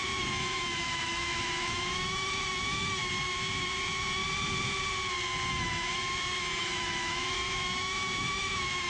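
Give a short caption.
FPV racing drone's motors and propellers whining steadily, recorded by the GoPro on board.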